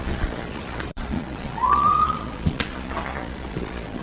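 A single short whistle about halfway through, rising and then holding its pitch for about half a second, over a faint low hum.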